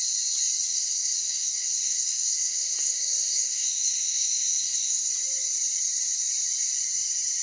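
Steady high-pitched insect chorus in forest, an unbroken drone. A few faint, short, low calls come through it about two and a half seconds in, again midway and near the end.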